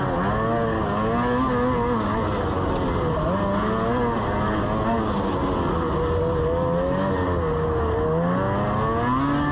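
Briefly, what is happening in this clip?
Lynx RS 600 snowmobile engine running under way, its pitch rising and falling again and again as the throttle is opened and eased, over a steady rushing noise.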